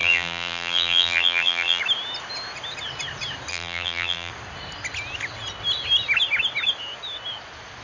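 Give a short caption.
Sooty-headed bulbuls (kutilang) calling.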